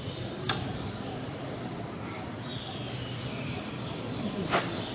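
Insects droning steadily at one high pitch, with two short clicks, one about a second in and one near the end.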